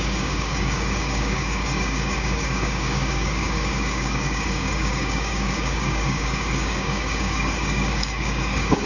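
Goodman 80% gas furnace starting up: its draft inducer motor runs with a steady hum while the hot surface igniter heats. Near the end there is a sharp click and the sound changes as the gas burners light.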